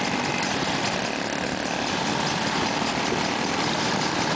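Small single-cylinder Tecumseh engines of minibikes running steadily together, a buzzy, even drone at cruising speed.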